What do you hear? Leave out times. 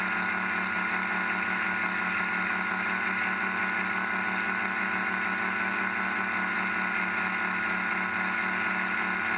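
Multirotor tricopter's electric motors and propellers whining steadily in level flight, heard through the aircraft's own onboard camera.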